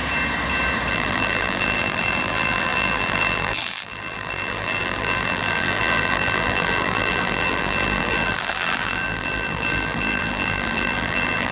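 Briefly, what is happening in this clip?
Canadian Pacific GE AC4400CW diesel locomotives rumbling slowly past at close range, louder as they draw near.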